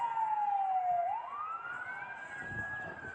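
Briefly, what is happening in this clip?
Fire truck siren wailing: each cycle climbs quickly.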